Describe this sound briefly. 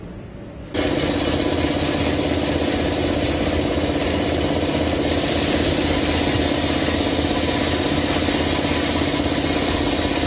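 Vertical wheel-hub cutting CNC lathe running steadily as it spins a car wheel under its cutting tool, a constant machine hum with a few fixed tones and a hiss.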